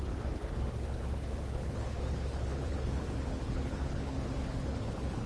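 New Holland combine running while harvesting soybeans, heard from close to its rear wheel. A steady, even rush of machine noise sits over a low engine hum, and a faint steady tone joins in about halfway through.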